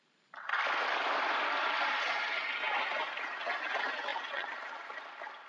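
Audience applause as a show begins, starting abruptly about half a second in and slowly fading away near the end.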